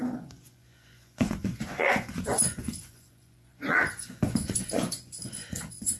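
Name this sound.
dog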